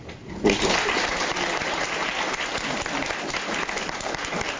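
An audience clapping, breaking out suddenly less than a second in and going on steadily.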